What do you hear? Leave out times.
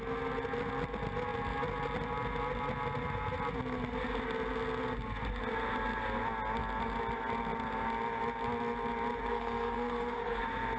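Racing outboard engine on a tunnel boat running at high speed, a steady engine note that wavers slightly and dips briefly a few times, over the rush of spray from the propeller and lower unit.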